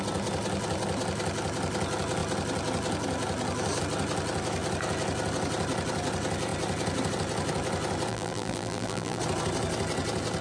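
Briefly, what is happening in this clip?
LEGO Technic pneumatic engine running steadily, its cylinders and valve making a fast, even clatter over a hiss of air.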